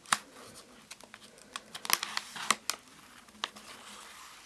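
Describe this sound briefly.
Paper pages of a handmade picture book being turned by hand.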